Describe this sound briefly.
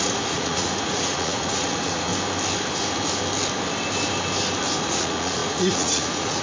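Hand trigger spray bottle squirting soapy water onto plant leaves in quick repeated short hisses, over a steady low hum.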